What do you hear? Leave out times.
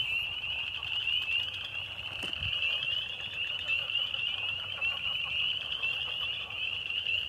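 A dense chorus of spring peepers: many high peeps, each rising slightly in pitch, overlapping into one continuous shrill ring.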